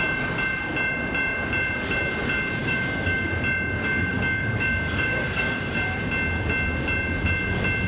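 Loaded double-stack container well cars of a freight train rolling past close by, a steady rumble and rattle of wheels on rail, with a steady high ringing tone held over it.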